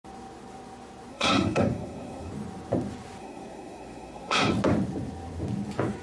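Pool cue with a shortened composite tip (hard rubber base, leather core) striking the cue ball with a sharp click, twice about three seconds apart. Each hit is followed shortly by a second, lighter knock, and a fainter click comes between and after them.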